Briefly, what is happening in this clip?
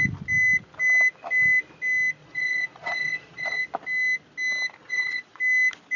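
The car's warning buzzer beeping in a steady, evenly spaced rhythm after the driver's door is opened.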